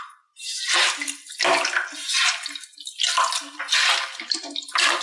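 Glitter slime squelching and crackling as hands knead and squeeze it: a run of irregular wet squishes, the sharpest about one and a half seconds in and again near the end.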